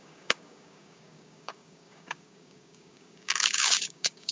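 Handling of a diamond-painting canvas: one sharp click about half a second in and a couple of faint ticks, then a short rustle of paper near the end as the protective sheet over the canvas is lifted.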